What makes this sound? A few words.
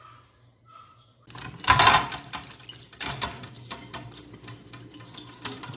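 sink tap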